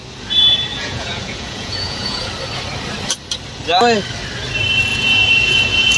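Steady street traffic rumble, with a man's voice calling out a word about four seconds in, preceded by a couple of sharp clicks. A steady high-pitched tone starts near the end.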